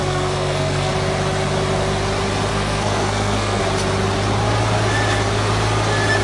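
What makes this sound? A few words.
tractor engine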